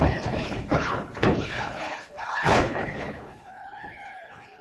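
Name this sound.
wrestling match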